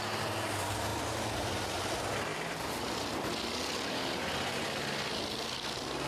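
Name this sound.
school bus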